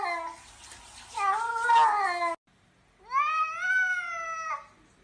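Domestic cat meowing three times in long, drawn-out meows. The last meow rises in pitch and then drops away at its end.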